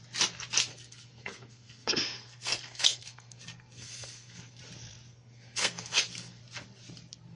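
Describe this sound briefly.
Leaves and thorns being stripped from long rose stems by hand.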